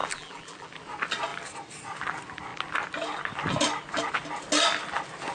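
Puppies at a stainless steel food bowl: the metal bowl clinks and knocks repeatedly, with one loud knock about four and a half seconds in, over paws scuffling on gravel.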